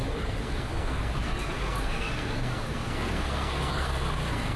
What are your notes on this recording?
Walking in the temple, Traffic sound, sound of birds